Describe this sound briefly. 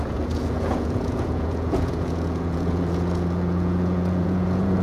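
Road vehicle's engine and tyre noise while climbing a mountain road, with the engine under load.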